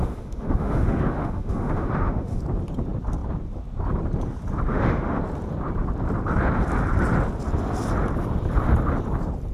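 Strong wind buffeting the microphone: a loud rush heaviest in the bass that surges and eases unevenly.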